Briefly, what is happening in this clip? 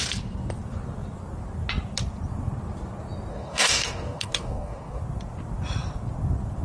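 Suppressed AR-15 in .300 Blackout.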